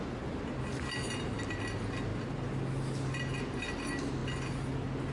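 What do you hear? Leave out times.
Light metallic clinking and jingling in four short spells, over a steady low hum.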